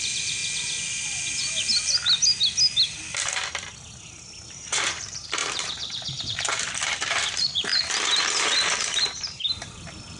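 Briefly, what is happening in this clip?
Siku Control radio-controlled tipper truck unloading.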